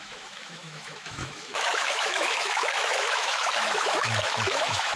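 Shallow, stony creek water rushing and splashing close by, starting suddenly about two seconds in after a quiet stretch, with a few low thumps near the end.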